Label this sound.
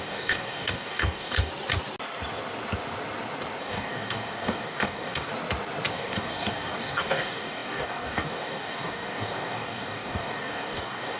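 hammering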